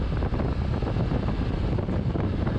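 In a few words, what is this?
wind noise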